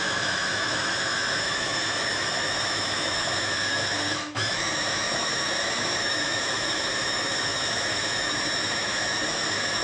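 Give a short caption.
Electric hand blender running steadily on its lowest speed, puréeing raw liver into batter.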